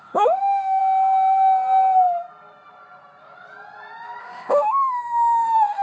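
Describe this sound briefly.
A dog howling along with a fire truck's wailing siren. About eight loud howls, each starting abruptly and sliding down in pitch, over a fainter siren tone that slowly rises and falls throughout.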